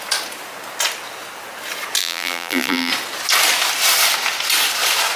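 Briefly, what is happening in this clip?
Close-miked chewing of a mouthful of Italian sub sandwich, with scattered sharp wet mouth clicks.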